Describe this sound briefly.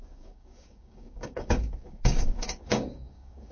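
Jeep rear hatch being hauled down by hand against very stiff heavy-duty gas struts that push it back up.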